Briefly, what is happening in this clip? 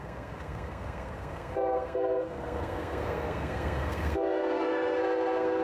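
Freight train diesel locomotives approaching and sounding the air horn.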